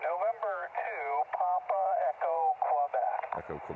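A distant station's voice coming in over a Yaesu FT-818 on 10-meter single sideband: thin, narrow-band speech over a steady hiss of band noise. Just before the end a close, full-sounding man's voice starts over it.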